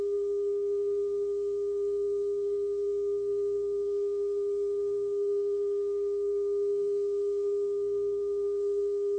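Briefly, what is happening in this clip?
Steady line-up test tone, one unwavering mid-pitched beep, played with colour bars at the head of a videotape segment to set audio levels.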